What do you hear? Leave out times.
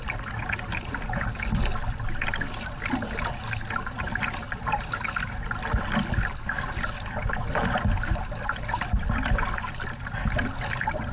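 Double-bladed kayak paddle stroking the water beside a small plastic sit-on-top kayak, the blades splashing in and water trickling off them, with occasional sharp knocks.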